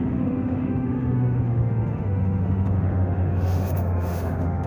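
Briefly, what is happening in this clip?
Car engine and road noise from inside a moving car's cabin.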